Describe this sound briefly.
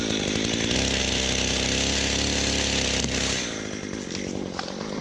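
Top-handle chainsaw engine.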